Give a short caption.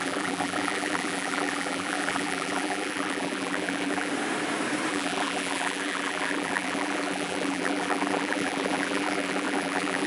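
Marx 1666 toy train locomotive running on tinplate track, heard close up from a car coupled right behind its tender: a steady electric motor whir mixed with the rattle of wheels over the track.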